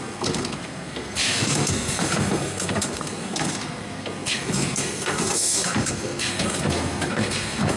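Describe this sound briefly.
Automatic LED bulb glue-dispensing machine running: its rotary indexing table and tooling clatter and clack continuously.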